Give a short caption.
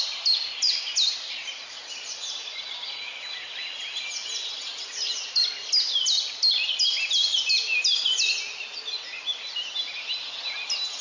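Birds chirping.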